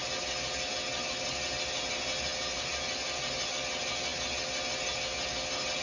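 Cylinder boring machine rough-boring a freshly pressed-in cylinder repair sleeve in an AMC 258 straight-six block: a steady, even hiss of the boring bar cutting, over a steady hum from the machine.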